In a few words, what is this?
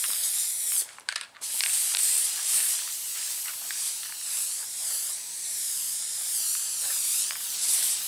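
spray can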